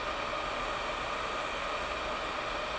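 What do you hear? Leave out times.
Heat guns blowing hot air steadily onto a circuit board from above and below, a constant whir with a faint hum in it, while they heat the solder of the HDMI port to free it.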